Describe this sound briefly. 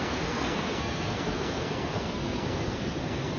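Steady rushing noise of sea surf and wind at the microphone, with no other distinct sound.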